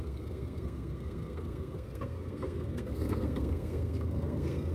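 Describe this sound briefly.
Engine and road rumble of a vehicle driving along, heard from inside the cabin: a steady low drone.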